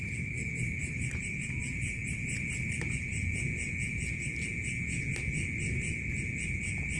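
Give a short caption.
Crickets chirring in a steady, unbroken night chorus. Scattered sharp clicks run through it as the cat crunches dry kibble.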